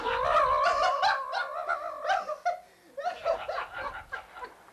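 A man's high, drawn-out, wavering voice breaking into laughter, then a short lull about three seconds in and more laughing.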